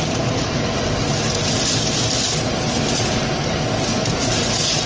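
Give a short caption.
Steady low hum of background machine noise, with a few faint soft touches as gulab jamuns are set one by one into custard in a glass dish.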